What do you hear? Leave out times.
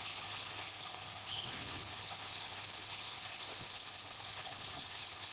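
Butter melting and sizzling in a hot stainless steel frying pan: a steady hiss.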